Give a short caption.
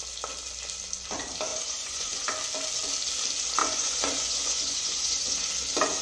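Chopped garlic, green chillies and cumin seeds sizzling in hot ghee in a pressure cooker, a tadka being fried.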